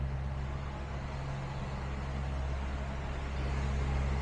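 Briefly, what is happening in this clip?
Road traffic on a busy city street.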